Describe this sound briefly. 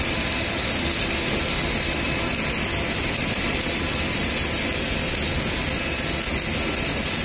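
Steady machinery noise and low hum from a submerged arc welding setup on a large steel pipe, with a few light clicks.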